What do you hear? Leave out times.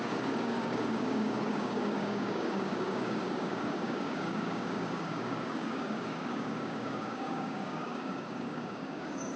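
Metro train pulling into an underground station.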